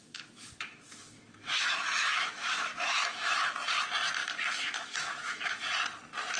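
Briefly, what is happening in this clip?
A cat gives several short meows. Between them, plastic bottle caps click and scrape on the floor as they are shuffled by hand.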